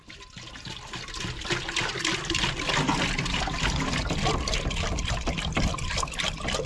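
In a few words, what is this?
pouring water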